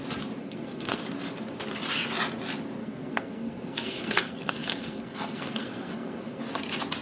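Cardboard mini-LP replica CD sleeve and paper inner sleeve being handled: irregular rustling, scraping and light ticks as the gatefold is worked open and a CD slides partly out of its sleeve.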